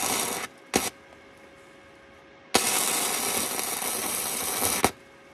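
Wire-feed welder arc crackling in three bursts: a weld of about a second, a brief tack, then a longer bead of about two and a half seconds on the steel frame of a Honda ATV.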